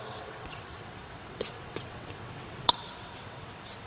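Hands mixing ground meat in a stainless steel bowl: soft squishing with a few scattered light clicks against the bowl, the sharpest a little under three seconds in.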